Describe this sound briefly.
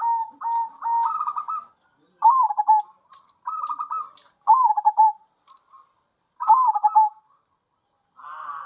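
Zebra doves (perkutut) cooing in a string of short phrases, one after another with brief gaps. Each phrase is a fast rattling run of notes that drops in pitch.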